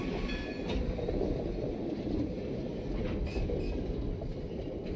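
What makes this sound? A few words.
train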